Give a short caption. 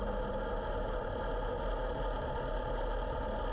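Motorcycle engine running steadily.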